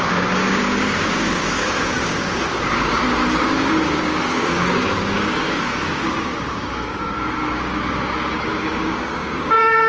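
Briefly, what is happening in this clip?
German fire-engine two-tone sirens (Martinshorn), several horns at different pitches sounding over the heavy rumble of the trucks' diesel engines as the vehicles pull away.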